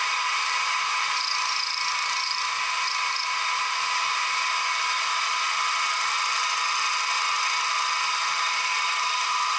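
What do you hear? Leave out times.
A few light clicks.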